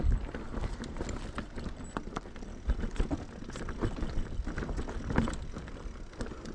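Irregular crunching and clicking on loose stony ground, in the uneven rhythm of slow steps on a rocky mountain trail.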